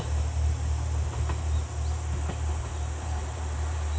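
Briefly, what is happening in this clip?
Insects buzzing steadily as a high, even drone, over a constant low rumble.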